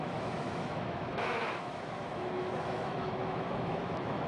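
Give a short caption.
Bombardier T1 subway train running through a tunnel, heard from inside the car: a steady rumble of wheels and motors.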